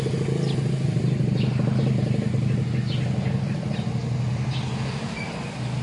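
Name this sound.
engine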